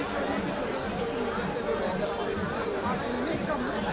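Background chatter of several people talking at once, steady and at a moderate level, with no single clear voice.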